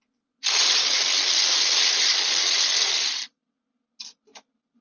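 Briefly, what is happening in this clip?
Impact wrench with an 18mm socket undoing a tight brake caliper carrier bolt.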